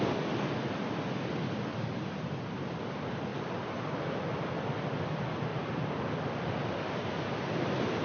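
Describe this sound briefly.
Ocean waves crashing on rocks.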